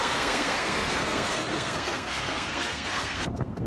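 Loud, steady rushing roar of rockets being launched, cutting off about three and a half seconds in.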